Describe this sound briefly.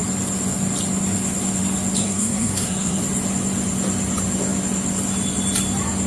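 Steady machine hum in the room with a thin high whine over it, and a few faint clicks from eating and handling food.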